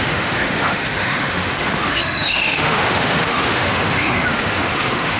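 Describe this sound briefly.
Steady rushing of surf and wind on a beach, swelling and easing now and then, with a few brief high-pitched calls over it.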